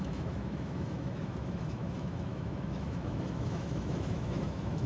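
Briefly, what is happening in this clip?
Steady rumble of a 401Da diesel locomotive's engine and wheels on the track, heard from inside the cab.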